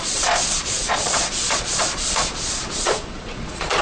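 Whiteboard eraser rubbing across a whiteboard in a series of quick, irregular strokes, wiping off marker writing.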